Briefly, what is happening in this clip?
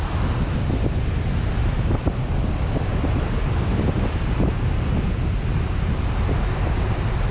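Car driving slowly on a dirt road: a steady low rumble of tyre and wind noise, with scattered light knocks from the wheels going over the rough surface.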